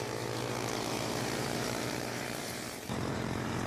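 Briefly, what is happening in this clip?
Small racing motorcycle engines running on the circuit: a steady, dense buzz with many overtones.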